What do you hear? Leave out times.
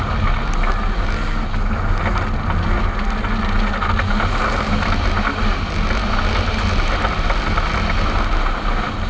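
Ford Fiesta R5 rally car's 1.6-litre turbocharged four-cylinder engine driven hard at high revs, its pitch stepping up and down with gear changes and braking. The gravel road surface adds a constant noise under it, heard from a camera mounted on the car's outside.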